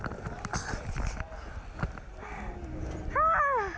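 Repeated thumps and knocks of a handheld camera bouncing on a trampoline, over a hubbub of voices in a big hall. A loud, high-pitched yell that rises and then falls comes near the end.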